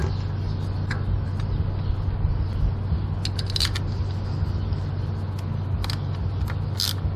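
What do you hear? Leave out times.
Light, scattered clicks and taps of hand work on the engine: a new ignition coil is set into place and its bolt is tightened with a ratchet.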